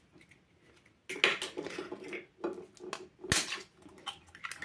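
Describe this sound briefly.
Eggs being cracked with a kitchen knife: sharp taps of the blade on the eggshells and crackling as the shells are broken open by hand over a ceramic bowl, in scattered clicks and short clusters.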